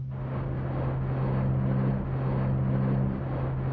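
A steady low hum with a rushing, rumbling noise that swells in about a third of a second in and holds; a second, higher note drops out and returns a couple of times over the hum.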